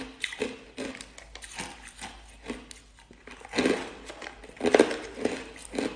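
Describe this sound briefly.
Hard, crunchy frozen coloured ice being bitten and chewed.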